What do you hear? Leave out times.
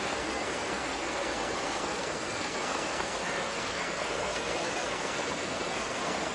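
A small river running: a steady, even rush of flowing water.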